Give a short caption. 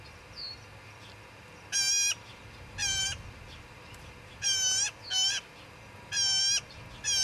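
Osprey calling.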